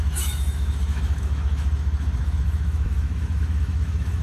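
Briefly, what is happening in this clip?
Double-stack intermodal freight train rolling past close by: a steady, loud low rumble of the well cars' wheels on the rails.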